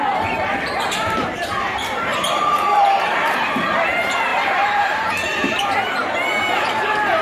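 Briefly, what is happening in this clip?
Basketball game sounds on a hardwood gym court: the ball bouncing as it is dribbled, sneakers squeaking, and crowd and player voices throughout.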